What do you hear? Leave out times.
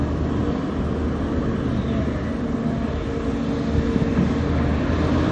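Diesel engine of a Volvo EC290B LC excavator running steadily as it swings and dumps loads of earth into a dump truck.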